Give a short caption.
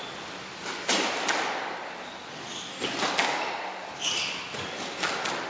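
Squash ball being struck by rackets and hitting the court walls in a rally: a string of sharp, irregularly spaced cracks, each ringing briefly in the enclosed court. Short high squeaks of court shoes on the wooden floor come in between the shots.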